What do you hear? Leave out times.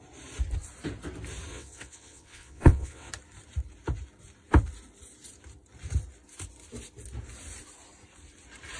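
Gloved hands handling the parts of the Makita UD2500 garden shredder's electric motor (the aluminium gearbox housing, the wound stator and its lead wires), with rubbing and several sharp knocks and clicks of metal parts against each other.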